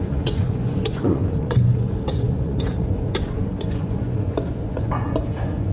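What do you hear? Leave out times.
Metal spatula scraping and clinking against a steel karahi as chicken and tomatoes are stirred over the heat.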